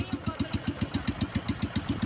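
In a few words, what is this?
boat engine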